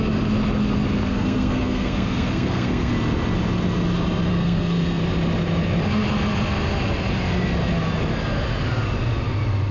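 Honda Hawk motorcycle's twin-cylinder engine heard from on the bike, its note falling steadily as the bike slows and dropping lower about eight and a half seconds in, with wind rush on the microphone throughout.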